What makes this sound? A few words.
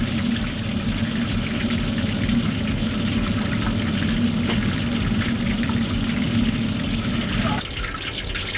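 frying oil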